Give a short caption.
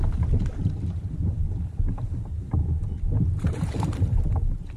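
Movement and handling noise aboard a fishing kayak: a low rumble crowded with small knocks and clicks.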